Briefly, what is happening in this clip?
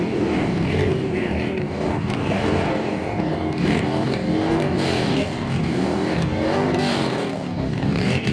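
Several vehicle engines, motorcycles among them, revving repeatedly, their pitch rising and falling, mixed with a crowd cheering and shouting as the anthem ends.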